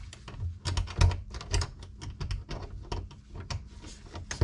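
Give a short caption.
Metal tools and tap parts being handled while a mixer tap is worked on: scattered clicks, clinks, knocks and scraping.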